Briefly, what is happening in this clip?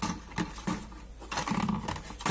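A clear plastic food container used as a float-valve water reservoir being handled on an incubator shelf: a series of plastic clicks, knocks and short scrapes.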